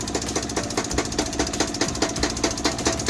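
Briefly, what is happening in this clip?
Mechanical power hammer forging red-hot metal.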